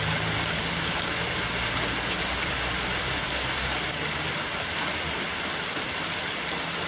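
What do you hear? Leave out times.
Steady rain with a dense patter of individual drops ticking.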